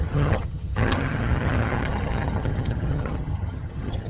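Mountain bike rolling along at speed: tyre hiss and light clicks and rattles from the bike, under a low rumble of wind buffeting the microphone.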